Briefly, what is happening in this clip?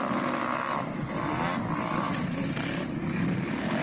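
Motocross bike engines revving hard, the pitch climbing and dropping again and again as the riders work through the gears.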